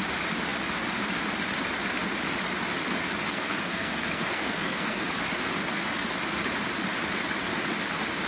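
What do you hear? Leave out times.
Fast-flowing rainforest creek rushing and splashing over rocks, a steady, even rush of water.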